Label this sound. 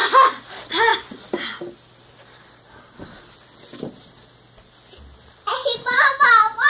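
children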